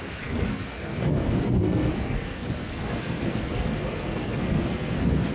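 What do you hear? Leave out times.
Steady rain with a roll of thunder.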